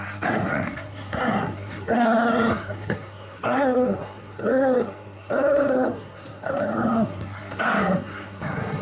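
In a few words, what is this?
dog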